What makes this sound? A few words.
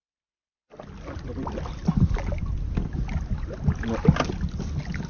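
water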